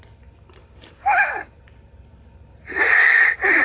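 A man's stifled laughter held back behind his hand: a short breathy sound a little over a second in, then two loud wheezy bursts of laughter near the end.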